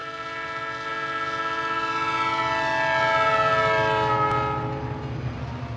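Train horn sounding one long chord as a train passes, swelling to its loudest about three and a half seconds in with its pitch sagging slightly, then fading out about five seconds in. The train's low rumble runs on beneath it.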